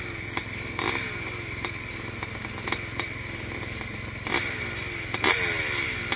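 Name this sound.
motorcycle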